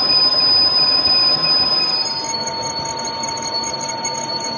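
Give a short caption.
Metal lathe turning a steel compressor gas-jacket sleeve, the cutting tool peeling off long curling chips with a steady high-pitched whine over a rough cutting noise.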